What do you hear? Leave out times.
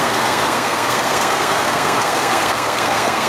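Heavy rain falling steadily and splashing onto a wet flagstone patio and its puddles.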